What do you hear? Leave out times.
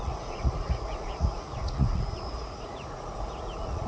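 Birds chirping and calling over an open field, with a faint steady high buzz behind them.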